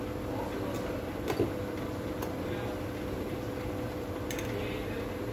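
Small metal drill parts clinking as they are handled on a workbench: a few sharp, irregularly spaced clicks, one right at the start, a double tick about a second in, and others near the end, over a steady low hum.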